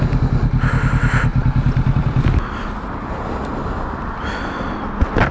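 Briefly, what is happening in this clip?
2020 Kawasaki Ninja 650's parallel-twin engine idling steadily.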